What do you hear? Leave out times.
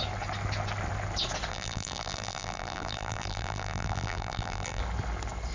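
Steel ladle stirring a bubbling chicken and potato curry in a wok, with a simmering hiss and several sharp clinks of the ladle against the pan.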